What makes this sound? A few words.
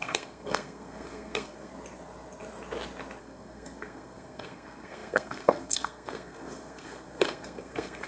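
chewing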